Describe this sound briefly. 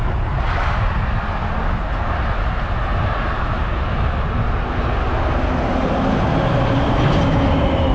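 Steady wind rush and rumble on the microphone of a moving bicycle.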